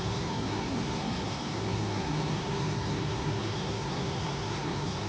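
Small motorcycle engine of a Philippine trike (motorcycle with sidecar) running at a steady speed on the move, with a constant hiss of wind and road noise over it.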